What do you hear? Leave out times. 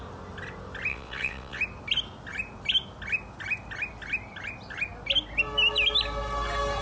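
Bulbuls calling agitatedly in a territorial fight across the bars of a cage.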